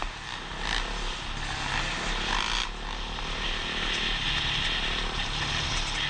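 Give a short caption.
Motocross dirt bike engines running and revving at riding speed, their pitch rising and falling repeatedly as the throttles are worked.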